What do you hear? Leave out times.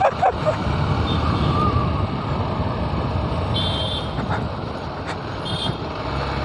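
Motorcycle being ridden through traffic.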